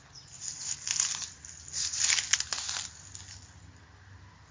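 Dry leaves and twigs rustling and crackling as someone pushes through brush, in two bouts in the first three seconds.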